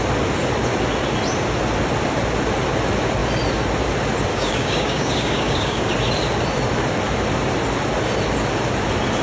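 Steady rush of rain on rainforest foliage mixed with a rushing river. A bird gives a quick run of high chirps about five seconds in, with a few single calls elsewhere.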